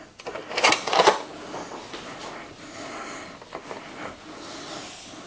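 Kitchen utensils handled: a few quick clinks and knocks of a spoon against a dish about half a second in, then quiet handling with a few faint ticks.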